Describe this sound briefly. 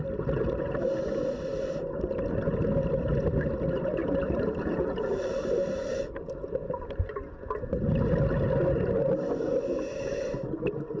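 Underwater audio of scuba diving: a diver's regulator breathing.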